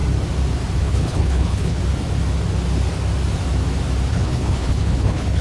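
Wind buffeting the microphone on a ferry's open deck, over the steady low rumble of the ship's engines and its churning wake.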